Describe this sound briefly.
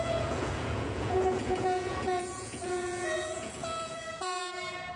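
Train locomotive horns blasting again and again, two-tone horns stepping between a higher and a lower note, from several trains in turn.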